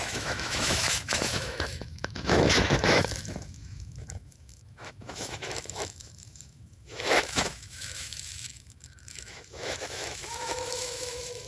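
Dry pine straw and dead leaves rustling and crunching in irregular bursts as they are disturbed underfoot and close to the phone. The loudest burst comes about two and a half seconds in.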